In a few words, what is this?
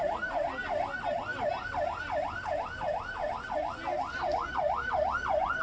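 siren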